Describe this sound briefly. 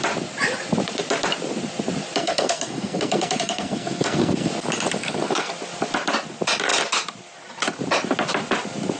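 Wood chisel being struck over and over to chop out a notch in a wooden beam. The blows come in quick runs with short pauses between them.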